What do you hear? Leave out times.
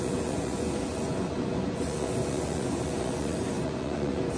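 Gravity-feed paint spray gun hissing steadily as it sprays, with a steady hum underneath.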